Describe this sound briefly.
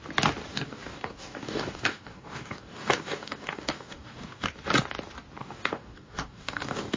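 Clear plastic zip bag crinkling and rustling as lace and fabric scraps are pulled out of it, with fabric and paper rustling on the table.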